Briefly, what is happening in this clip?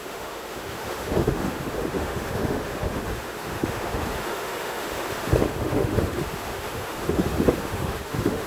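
Fast, silty river rushing in a steady wash, with gusts of wind buffeting the microphone.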